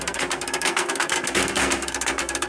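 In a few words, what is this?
percussion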